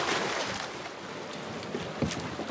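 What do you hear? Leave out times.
Sea water sloshing and splashing around the bamboo outrigger floats of a fishing boat, with wind on the microphone.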